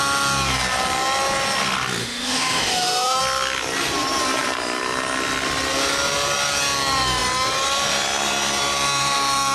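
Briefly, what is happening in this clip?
Align T-REX 700 nitro RC helicopter flying 3D manoeuvres: its two-stroke glow engine and rotor blades make a steady, high whine whose pitch keeps bending up and down as the helicopter loads and turns.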